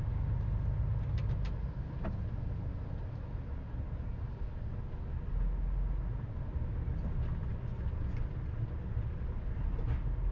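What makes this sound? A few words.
truck engine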